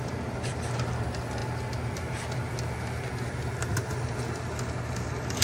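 Minitrix N scale model steam locomotive and freight cars running slowly on the track, with no sound decoder fitted, so only the mechanical running noise is heard: a steady low motor hum with occasional faint clicks, a few more close together near the end.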